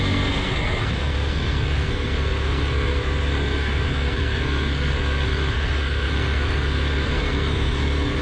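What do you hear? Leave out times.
A vehicle engine running steadily while driving on the road.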